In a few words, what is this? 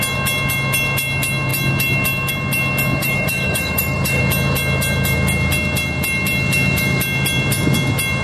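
crossing bell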